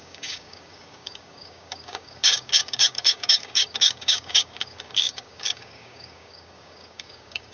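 Socket ratchet clicking as the bleeder screw on a diesel fuel filter housing is turned closed once the bleeding runs straight fuel: two single clicks, then a run of about a dozen clicks at three to four a second.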